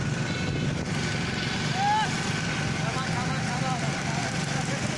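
Small motorcycle engine running steadily at cruising speed, with a brief call from a voice about halfway through.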